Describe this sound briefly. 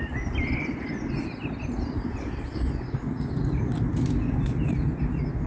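Wind buffeting the microphone as a steady low rumble.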